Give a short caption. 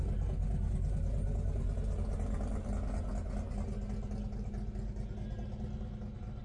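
Car engine idling.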